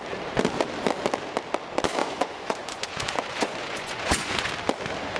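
Fireworks going off at ground level: a rapid, irregular run of sharp pops and cracks, with a louder bang about four seconds in.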